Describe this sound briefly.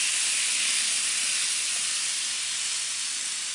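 N-gauge models of a Kintetsu 50000 series Shimakaze and a JR 201 series running on track, a steady hissing whir of motors and wheels on rails that swells and fades as they pass.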